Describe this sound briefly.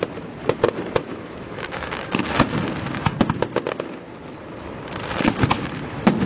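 Fireworks display: repeated loud bangs of aerial shells bursting, in clusters, with crackling between them.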